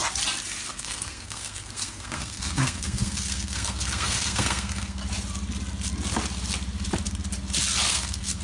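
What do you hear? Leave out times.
Thin black plastic bag crinkling and rustling as it is crumpled and pulled off a cardboard box, in a long run of irregular crackles.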